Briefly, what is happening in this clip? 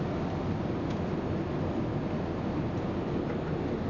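Boeing 787-8 airliner cabin noise during the climb after takeoff: a steady, loud rush of engine and airflow, with a few sharp clicks.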